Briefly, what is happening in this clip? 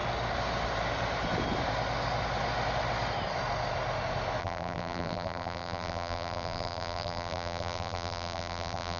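Case IH tractor engine running steadily at working speed while the grain cart's unloading auger runs, conveying shelled corn into a semi trailer: a continuous low engine drone under a dense mechanical din.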